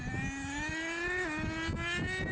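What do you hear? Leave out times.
Small nitro engine of a radio-controlled truck running at high revs, its pitch climbing steadily as the truck accelerates.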